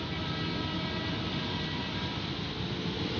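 Low rumble of a PNR Hyundai Rotem diesel multiple unit and street traffic at a level crossing, with a faint steady horn held from just after the start until near the end.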